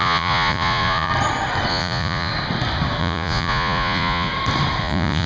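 Basketball being dribbled on a hardwood gym floor, irregular thuds with players' footsteps, in a large echoing gym.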